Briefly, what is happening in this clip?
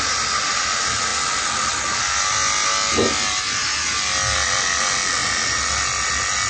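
Electric beard trimmer buzzing steadily as it is run through a full beard.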